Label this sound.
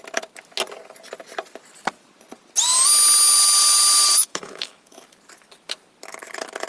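drill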